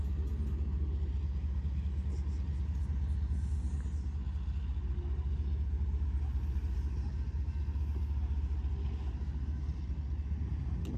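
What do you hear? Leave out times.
Double-stack intermodal freight train rolling past: a steady low rumble of wheels on rail with a few sharp clanks.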